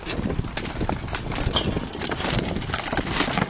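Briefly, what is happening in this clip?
Clatter of a full-contact bohurt melee: steel weapons striking plate armour, helmets and shields in many blows close together, with shouts mixed in.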